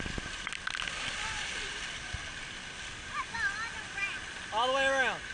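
Steady hiss of water spraying from splash pad fountains and jets, with a few sharp clicks about half a second in and a voice calling out near the end.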